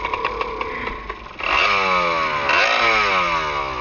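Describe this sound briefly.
Dirt bike engine being ridden over a rough bush trail, its pitch rising and falling again and again as the throttle opens and closes.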